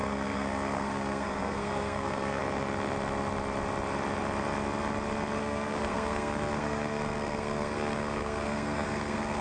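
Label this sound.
paramotor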